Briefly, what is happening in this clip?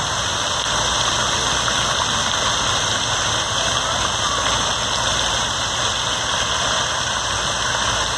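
Steady, even splashing hiss of a pond's spray fountain, water falling back onto the pond surface.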